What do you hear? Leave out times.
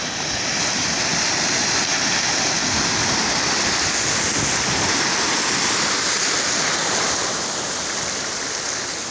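Atlantic surf: small waves breaking and washing in over shallow water on a sandy beach, the rush swelling and easing in three long surges.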